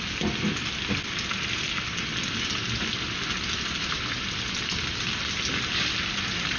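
Cornstarch-coated chicken cubes sizzling steadily in hot vegetable oil in a frying pan, with a fine crackle. From about halfway through, a slotted spoon stirs the pieces around the pan.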